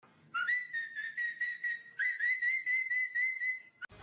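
A high whistle blown in two long blasts, each about a second and a half, with a fast warble in its pitch. The second blast starts about two seconds in.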